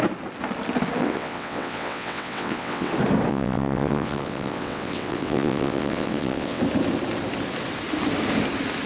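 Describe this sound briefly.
Heavy rain pouring steadily on the ground and plants during a thunderstorm.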